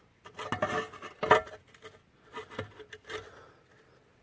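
Scattered light clicks and knocks of metal parts being handled, the loudest about one and a half seconds in: a GM power steering pump's reservoir being worked down onto the pump body over its O-rings.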